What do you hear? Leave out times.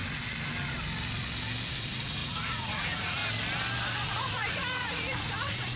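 Engines of several demolition derby cars running together in a steady drone.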